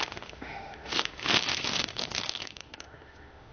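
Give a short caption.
Thin plastic bag around a laptop power adapter crinkling as it is handled, in two bursts.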